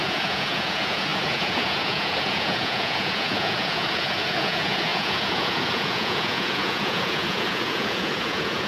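Small waterfall pouring over rock into a pool: a steady rush of falling water.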